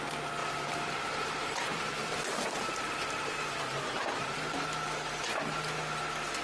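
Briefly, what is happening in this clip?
DaDee Scorpion automated side-loader garbage truck: a steady hydraulic whine over the running engine.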